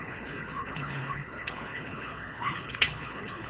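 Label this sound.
puri shell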